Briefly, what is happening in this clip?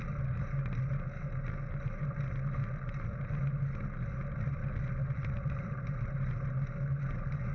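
Steady rolling rumble of a mountain bike riding a dirt and gravel track, heard through a GoPro HERO 3 camera housing, with many small ticks from grit and stones under the tyres.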